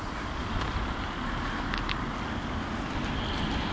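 Steady outdoor background noise with an uneven low rumble, and a couple of faint ticks.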